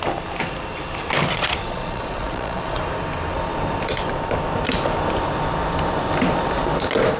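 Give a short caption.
A handheld scraper prying cured resin prints off a resin 3D printer's build plate over a plastic tub.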